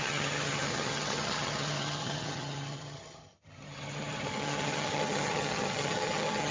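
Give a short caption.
A Massey Ferguson tractor's diesel engine runs steadily as it pulls a trailer over stubble.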